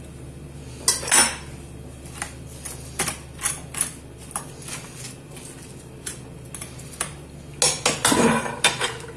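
Kitchen dishes and utensils clinking and knocking: two sharp knocks just under one and a half seconds in, scattered lighter clicks through the middle, and a denser clatter with some ringing near the end.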